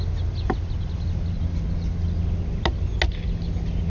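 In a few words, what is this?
knife batoning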